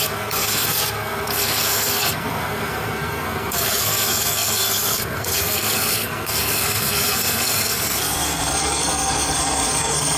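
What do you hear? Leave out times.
Electric angle grinder with a thick abrasive wheel grinding the cast-iron engine block of a tractor: a continuous harsh rasp of wheel on metal.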